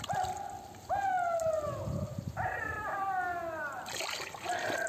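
An animal calling over and over, each call a short tone that falls in pitch, while liquid is poured from a bottle into a small plastic cup.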